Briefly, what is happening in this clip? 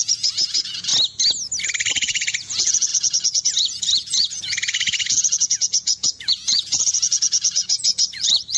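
Bird-luring recording (suara pikat) of many small songbirds calling at once: a constant dense chatter of high chirps and rapid trills.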